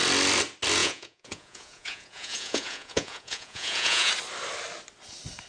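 Cordless drill driving a wood screw into a plywood stick, running hard for about a second, then a second short burst as the screw is run home. After that come softer clicks and rubbing as the drill is set down and the wood pieces are handled.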